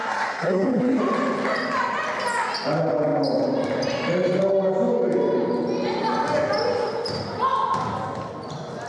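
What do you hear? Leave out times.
Basketball bouncing on a hardwood court during live play, with players' and coaches' voices calling out almost without pause, echoing in a large hall.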